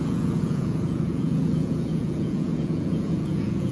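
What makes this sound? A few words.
engine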